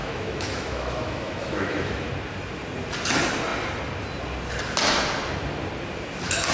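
Single-leg hop landings of trainers on a wooden gym floor: a sharp thud with a short scuff that fades away, repeating every second and a half or so, the last three louder, over a steady low room hum.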